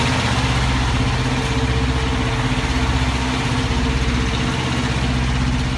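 Diesel engine of a Kenworth T660 semi-truck tractor idling steadily, with an even low pulse.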